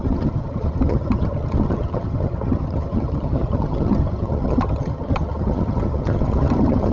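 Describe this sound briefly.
Bajaj Pulsar NS200 single-cylinder motorcycle running as it is ridden over a rough, stony dirt track, with many short knocks and rattles from the bumps over a steady low rumble.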